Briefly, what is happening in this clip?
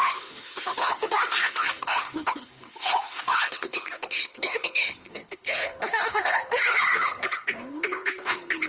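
Young children laughing and giggling in high-pitched fits, again and again.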